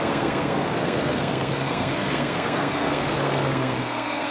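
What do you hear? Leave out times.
Multirotor drone's electric motors and propellers running, picked up close by the drone's own onboard camera.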